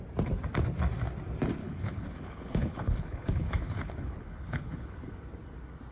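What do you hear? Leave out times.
Aerial fireworks shells bursting in quick, irregular succession.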